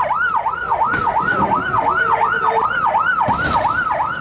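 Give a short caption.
Police car siren in a fast yelp.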